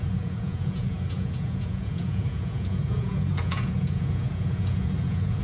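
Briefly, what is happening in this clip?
Steady low roar of a gas burner under a large iron tawa, with onions sizzling in oil on the griddle and a few sharp clicks and clinks.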